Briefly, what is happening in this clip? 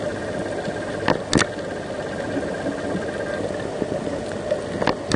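Underwater ambience picked up by a camera in a waterproof housing: a steady hiss and hum.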